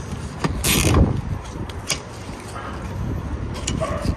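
Heavy-duty nylon cable tie being pulled tight, a short ratcheting rasp about a second in. A few sharp clicks follow as the tie and cutters are handled.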